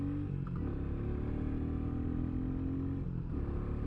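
Royal Enfield Meteor 350's single-cylinder engine accelerating through the lower gears, its note rising steadily, then dropping briefly at two upshifts, about half a second in and about three and a half seconds in, before climbing again.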